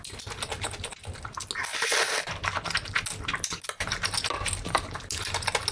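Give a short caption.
Close-miked eating: a person chewing udon noodles and a fried shrimp, wet crackly mouth sounds, with louder crunchy bites now and then.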